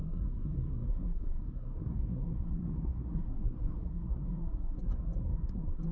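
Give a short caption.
A car driving, heard from inside the cabin: a steady low engine and road rumble. At times there is a faint, fast ticking.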